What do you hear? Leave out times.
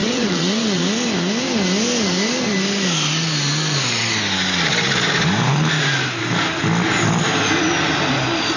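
Super stock pulling tractor's engine at full throttle under the sled's load.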